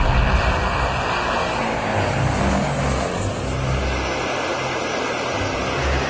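Tupolev Tu-95 bomber's four contra-rotating turboprop engines running steadily, heard first from outside as it takes off and then from inside the cockpit in flight, with a jump in loudness near the end.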